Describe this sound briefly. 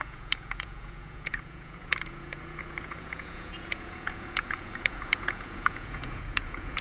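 Motorcycle engine running under way, its pitch rising and falling repeatedly as it pulls through the gears, over wind and road noise.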